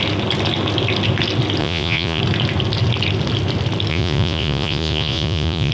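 Batter-coated chicken pieces deep-frying in hot oil in an iron kadai: a steady sizzle dotted with many small crackles.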